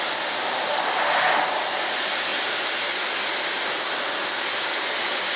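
Steady, even background hiss (room tone), with no distinct event in it.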